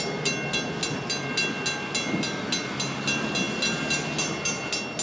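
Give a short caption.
A grade-crossing signal's mechanical bell ringing with rapid, even strokes, over the low rumble of BNSF diesel locomotives rolling slowly through the crossing.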